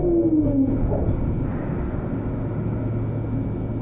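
Inverter whine of a Sotetsu 8000 series train's Hitachi GTO-VVVF traction control, falling steadily in pitch as the train slows under braking. The whine dies out about a second in, leaving the steady low rumble of the moving car.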